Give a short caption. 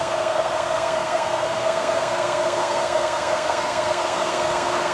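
Steady mechanical whir.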